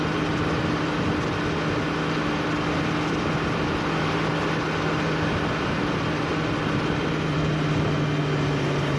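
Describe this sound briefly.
Steady engine drone and road noise inside a moving vehicle's cab at highway speed.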